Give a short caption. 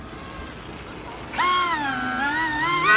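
An RC flat jet's electric motor and propeller, run through a reversing ESC, whining as the throttle is worked. First a loud whine wavers up and down in pitch and cuts off abruptly.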